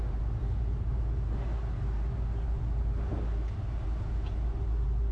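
Side-by-side off-road vehicle's engine running steadily, a constant low drone with a steady hum, heard from the seat inside the open cab.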